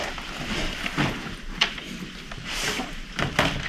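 A few scattered knocks and thuds with rustling as schoolbags are handled and set down and a chair is shifted on a tiled floor; the clearest knocks come about three and a half seconds in.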